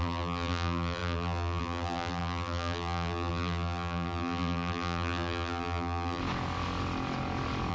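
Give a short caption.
Boat motor running steadily.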